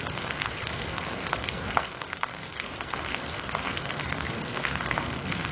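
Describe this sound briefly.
Steady heavy rain from a thunderstorm.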